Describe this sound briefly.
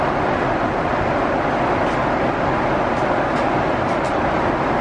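Steady in-flight cabin noise inside a Boeing 777-300ER: the even hiss and rumble of airflow and engines, with a few faint light clicks.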